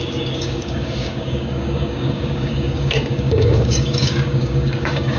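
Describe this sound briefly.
Metal spoon stirring a thick flour-and-vegetable batter in a stainless steel bowl, clinking and scraping against the bowl's side. A few sharp clinks stand out.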